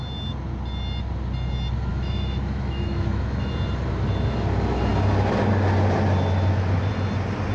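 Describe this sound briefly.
Caterpillar hydraulic excavator digging and lifting a bucket of soil.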